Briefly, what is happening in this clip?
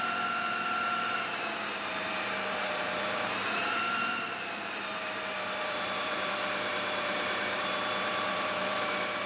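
Bucket truck's engine running with its PTO-driven hydraulic pump whining steadily as the aerial boom is moved.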